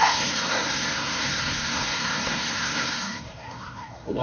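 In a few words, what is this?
water tap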